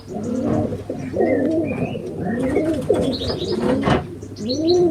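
Pigeons cooing, a run of overlapping low coos that each rise and fall in pitch, with small birds chirping faintly above them.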